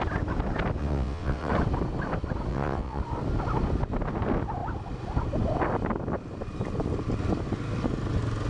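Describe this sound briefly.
Honda Twister motorcycle's single-cylinder engine running while riding along a street, under steady wind noise on the microphone.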